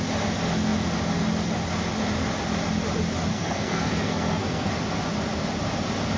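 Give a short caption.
High-pressure car-wash sprayer running: a steady motor and pump hum under a continuous rushing hiss of water spray.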